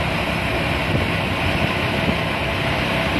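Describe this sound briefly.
Motorcycle riding at road speed: steady engine and road noise with wind buffeting the microphone.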